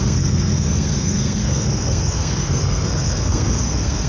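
Insects trilling steadily in a high, even buzz with faint regular pulses about twice a second, over a continuous low rumble.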